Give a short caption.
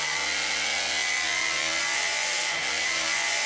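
Supercharged 50cc two-stroke single running on a dyno rig with no load, only the inertia of the system, its carburettor's additional power jets open. The revs keep rising and falling unevenly, with a few deeper dips, over a steady high whine.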